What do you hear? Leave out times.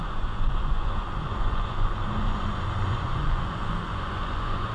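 Honda Navi's small single-cylinder engine running at road speed, its pitch rising and falling with the throttle, over steady wind and road noise.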